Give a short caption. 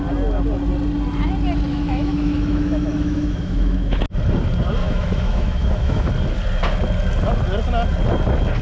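Busy fishing-harbour background.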